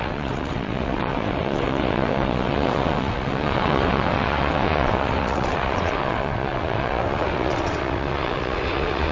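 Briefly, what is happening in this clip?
Airbus A380-861 with four Engine Alliance GP7200 turbofans flying past on final approach and landing.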